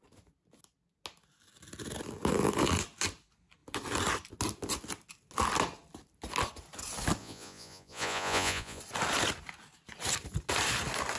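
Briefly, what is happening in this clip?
Camera packaging being opened by hand: repeated bursts of tearing and crinkling plastic or paper, with small scrapes and clicks.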